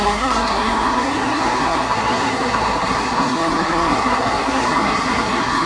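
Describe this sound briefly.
Antique British Seagull two-stroke outboard motor running steadily.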